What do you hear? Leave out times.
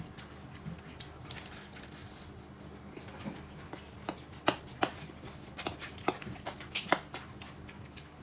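Light, sharp clicks and taps of small objects being handled, coming in short quick runs a few times, with quieter stretches between.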